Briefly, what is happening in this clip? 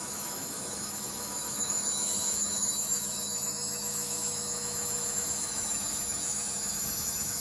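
Band sawmill's electric machinery running with a steady hum and a high hiss.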